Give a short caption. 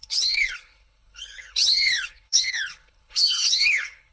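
Young grey kitten meowing loudly and over and over.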